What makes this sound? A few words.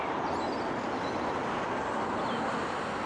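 bird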